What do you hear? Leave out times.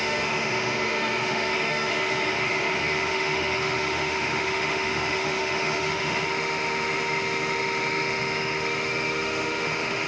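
Yamaha 200 two-stroke V6 outboard motor running at high, steady speed under load.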